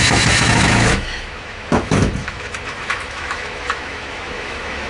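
Cordless drill driving a drywall screw through a steel bed hinge into the wooden platform, cutting off about a second in. Then two sharp clicks close together and a few faint ticks as the drill and hinge are handled.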